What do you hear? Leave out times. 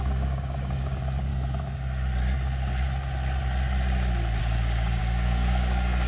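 Small crawler bulldozer's diesel engine running hard as it pushes dirt, its pitch dipping and recovering several times under load.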